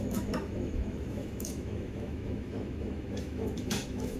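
Kitchen knife clicking and scraping against a tray as the stalks are cut off hibiscus leaves. There are a few light clicks, the sharpest about one and a half seconds in and near the end.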